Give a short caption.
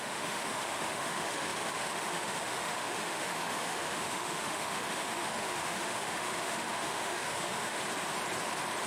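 River water rushing and cascading over boulders.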